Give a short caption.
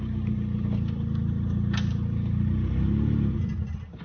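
1990 Honda Prelude's engine running as the car pulls away at low speed.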